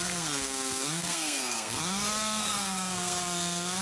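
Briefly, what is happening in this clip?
Stihl 660 two-stroke chainsaw at full throttle, ripping lengthwise through a squared Itaúba hardwood beam.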